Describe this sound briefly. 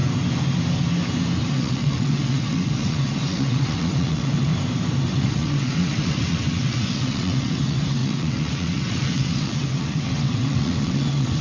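Heavy forge-shop machinery running with a steady low hum, even in level throughout, with no blows or press strokes.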